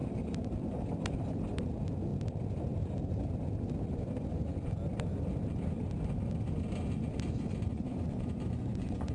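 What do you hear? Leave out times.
Steady rumble of a narrow-gauge train's open wagon rolling along the track, heard from on board, with a few sharp clicks scattered through.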